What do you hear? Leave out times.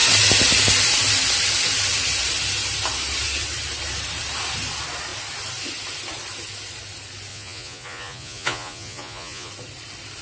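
Tomato puree poured into hot spiced oil in a kadhai sizzles loudly.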